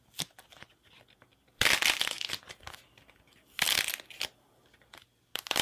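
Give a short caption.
Hardened clay shell cracking under squeezing fingers.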